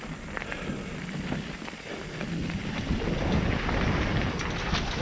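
Wind buffeting the microphone over the rumble and rattle of a mountain bike riding down a rocky trail, with a run of small clicks and knocks from the tyres and frame.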